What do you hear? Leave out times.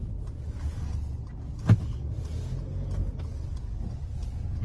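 Car driving slowly, heard from inside the cabin: a steady low engine and road rumble.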